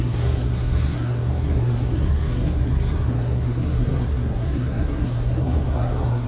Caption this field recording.
At the university, Bicycle sound, Footsteps, Bell sound